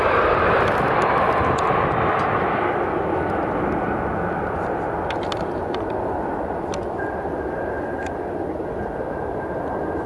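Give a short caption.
Twin-engine jet airliner landing and rolling out on the runway: a steady rushing jet-engine noise.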